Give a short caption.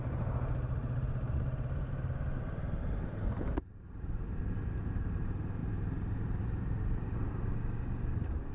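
Kawasaki Versys 650 parallel-twin motorcycle engine running steadily while riding in traffic, with wind rumbling on the microphone.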